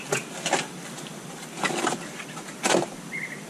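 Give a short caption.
Digging in clay soil with shovels and a pickaxe.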